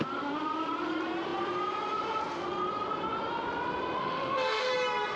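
A car horn honks once, about half a second long, near the end. Under it and before it is a drawn-out whining tone that rises slowly in pitch.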